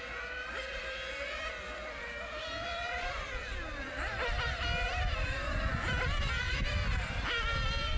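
Several nitro-powered radio-controlled racing cars with small glow engines, screaming at high revs and dropping off through the corners, their whines overlapping and rising and falling. The sound grows louder about five and a half seconds in as cars come closer.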